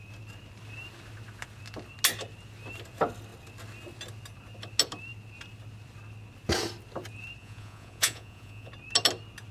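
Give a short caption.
Scattered sharp metallic clicks and knocks, about eight in all, as a new wheel stud is worked by hand into the front wheel hub flange, a stud that does not want to seat well. A steady low hum runs underneath.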